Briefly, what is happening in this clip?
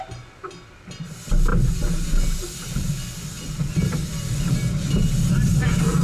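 Small steam locomotive starting away.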